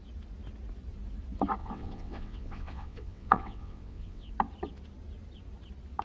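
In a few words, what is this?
spoon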